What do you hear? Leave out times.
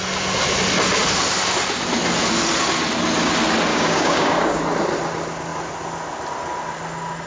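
Class 170 Turbostar diesel multiple unit passing at speed.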